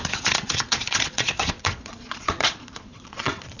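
Tarot cards being shuffled and handled by hand: a dense run of quick papery clicks and rustles for about two seconds, then a few scattered clicks as a card is drawn from the deck.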